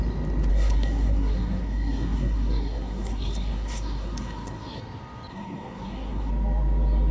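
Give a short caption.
Outdoor ambience.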